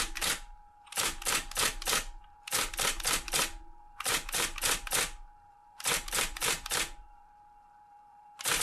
Typing sounds from my IBM Electric Typewriter Model 85 (the 65 and 95 will sound the same, typing mechanism and keyboard are identical between machines) with the typewriter turned on, first 4 snaps are my snapping my fingers followed by flipping both power switches and beginning typing. There are also sounds of the typing element and carriage moving in this recording as well.